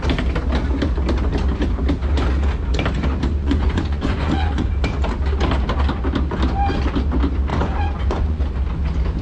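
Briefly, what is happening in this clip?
Log flume boat being hauled up the lift hill by its conveyor chain: a steady low rumble with rapid, uneven clacking and rattling from the chain.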